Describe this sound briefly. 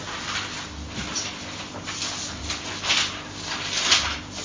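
Sheets of paper rustling and being handled as worksheets are passed out.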